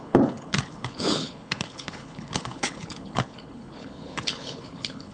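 Close-up eating sounds: a person chewing a mouthful of food, with irregular mouth clicks and smacks and a couple of short slurps of soup, one near the start and one near the end.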